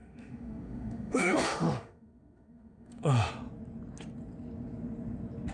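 A man sneezing twice: a longer sneeze about one and a half seconds in, then a shorter one about three seconds in, each dropping in pitch. A faint steady hum runs underneath.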